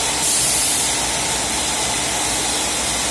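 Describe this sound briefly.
Large condensed-milk packaging machine running: a steady loud mechanical hum.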